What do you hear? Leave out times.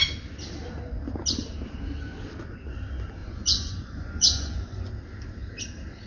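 Red-winged parrots calling.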